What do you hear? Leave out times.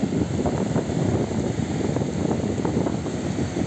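Wind buffeting the microphone in a low, gusting rumble, over the wash of rough surf breaking on the beach.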